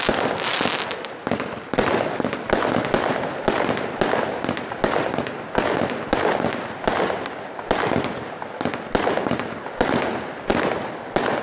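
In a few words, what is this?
firework cake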